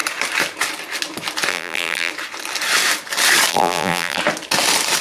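Cardboard box being opened and handled, with scattered light clicks and scrapes. In the second half a thin plastic bag crinkles as it is pulled out and unwrapped.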